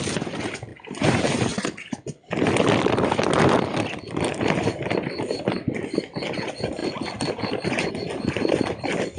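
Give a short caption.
Dense rustling and crackling of weeds and brush, with quick footsteps and jostling of the handheld phone, as someone moves fast along an overgrown channel bank.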